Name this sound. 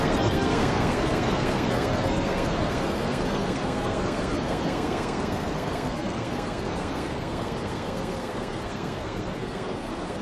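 floodwater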